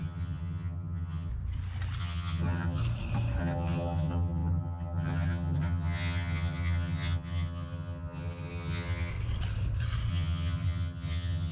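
Concrete finishing tools scraping across a fresh concrete sidewalk in repeated strokes: hand tools worked by kneeling finishers and a long-handled broom dragged over the slab. There is one sharp metallic clink about two and a half seconds in, and a steady low rumble underneath.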